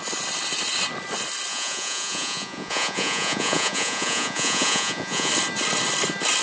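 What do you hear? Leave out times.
A turning tool cutting a glued-up bamboo-chopstick blank spinning on a wood lathe: a steady rasping hiss of the cut, peppered with many sharp ticks as the tool meets the bamboo, over a thin steady whine from the lathe.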